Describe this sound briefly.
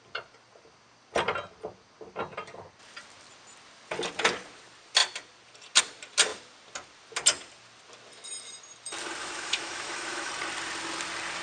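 Metal clanks and clicks of a utility trailer's coupler and safety chains being hooked to a minivan's hitch.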